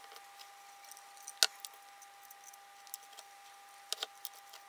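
Small clicks and taps of hand-handling: wires being pushed through a 3D-printed plastic base while the LED strip assembly knocks lightly against it. One sharper click about one and a half seconds in and a couple more just after four seconds, over a faint steady tone.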